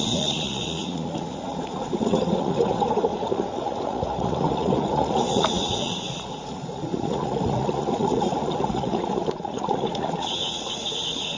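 Scuba diver breathing through a regulator, heard underwater: three hissing inhalations about five seconds apart, with bubbling of exhaled air between them.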